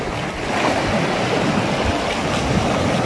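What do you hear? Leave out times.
Small sea waves washing in over a shallow shore at low tide.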